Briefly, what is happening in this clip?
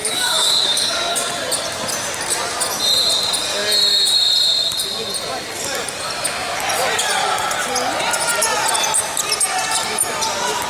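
Basketball game sounds in a large gym: a ball bouncing on the hardwood floor and players' and spectators' voices echoing in the hall.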